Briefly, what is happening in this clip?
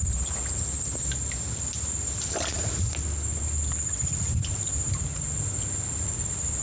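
Steady high-pitched insect drone, with scattered rustling of leaves and twigs and brushing through undergrowth.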